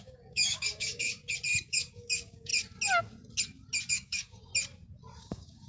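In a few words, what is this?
parakeet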